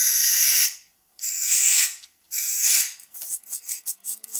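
Compressed air hissing through a nozzle in a series of blasts, blowing thread-chasing debris out of a wheel hub's threaded holes: three longer blasts, then a run of short quick bursts from hole to hole.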